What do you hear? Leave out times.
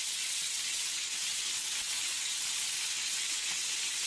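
Green-marinated chicken pieces frying in hot oil in a pan.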